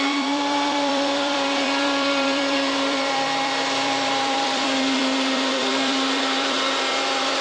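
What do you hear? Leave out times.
Handheld electric router on a router sled, running steadily as it planes an epoxy-and-wood slab door.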